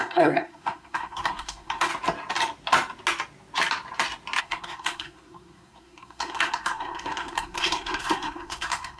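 Stiff clear plastic packaging being handled and pulled open: rapid crinkling and clicking, in two spells with a short lull in the middle.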